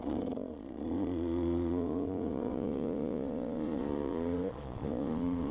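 Dirt bike engine accelerating hard, heard from the rider's helmet: the revs climb steadily for several seconds, dip sharply near the end, then climb again.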